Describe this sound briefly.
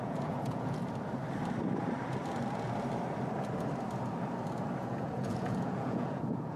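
Road and engine noise heard from inside a moving car: a steady rumble.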